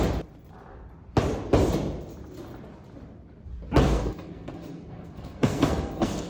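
Boxing gloves punching a heavy bag: about eight hard thuds at uneven intervals, some in quick pairs, each with a short reverberant tail.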